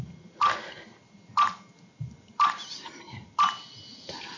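Game-show countdown timer ticking about once a second. Each tick is a short pitched blip that dies away quickly, marking the seconds left to answer.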